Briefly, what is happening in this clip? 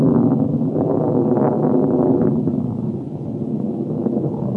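Blue Origin New Shepard rocket's BE-3 engine at full power, heard from the ground as a low, rough rumble that fades gradually as the rocket climbs away.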